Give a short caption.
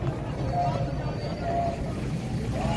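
Outdoor street ambience: people talking in the background over a steady low rumble.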